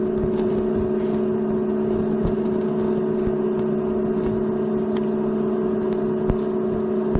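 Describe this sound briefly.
A steady electrical hum made of two held tones.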